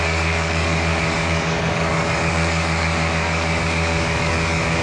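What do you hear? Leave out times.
Miniplane Top 80 paramotor's single-cylinder two-stroke engine and propeller running steadily in flight, holding an even pitch.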